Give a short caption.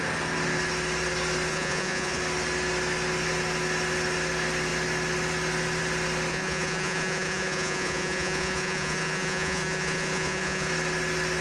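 Fishing boat's inboard engine running steadily underway, a constant droning hum over a steady hiss.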